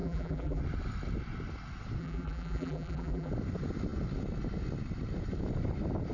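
Massey Ferguson tractor engine running steadily under load while pulling a disc harrow, mixed with wind buffeting the microphone.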